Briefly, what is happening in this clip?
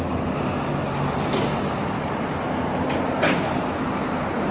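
Excavator's diesel engine running steadily while it works demolition rubble, with sharp clanks and knocks of concrete and metal debris every so often.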